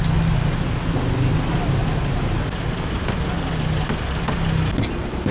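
Roti dough being slapped against a stainless-steel counter as it is stretched, about five sharp slaps in the second half, the last ones the loudest. Steady street traffic hum underneath.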